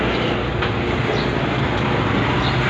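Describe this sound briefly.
Road traffic.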